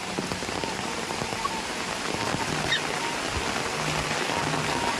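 Heavy rain falling on tropical foliage and a dirt path: a steady hiss of rain with many separate drops ticking through it.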